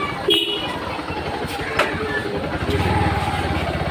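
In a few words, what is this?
motorcycle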